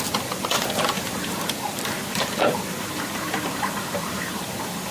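Two short plastic clicks, about two seconds apart, from a Nerf Zombie Strike Sidestrike blaster being handled, over near silence.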